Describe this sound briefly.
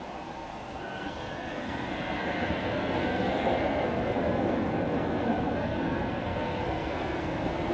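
Boeing 737-800's CFM56-7B turbofan engines spooling up to takeoff thrust.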